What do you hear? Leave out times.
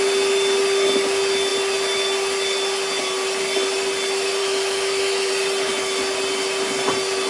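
Electric hand mixer running steadily at one speed, its beaters whisking eggs in a bowl.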